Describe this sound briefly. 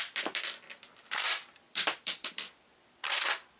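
Marushin gas-operated UZI airsoft submachine gun firing its plastic cartridges in many short bursts of rapid shots, its blowback bolt clacking with each shot.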